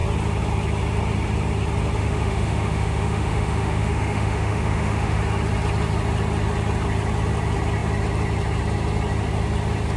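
Farm tractor engine running steadily, driving a grain auger through its PTO, with the hiss of grain pouring from a truck box into the auger hopper.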